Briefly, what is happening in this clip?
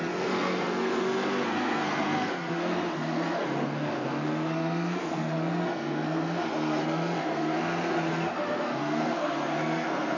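A car engine revs hard as the car climbs a muddy trials hill.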